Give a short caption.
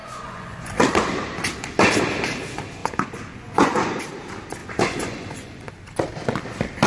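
Tennis balls struck by rackets and bouncing on an indoor hard court during a serve and rally.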